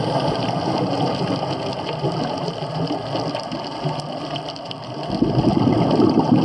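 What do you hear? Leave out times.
Scuba regulator exhalation bubbles heard underwater.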